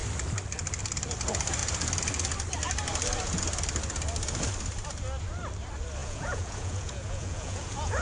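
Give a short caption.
An engine running at a low, steady rumble, with people talking faintly in the background.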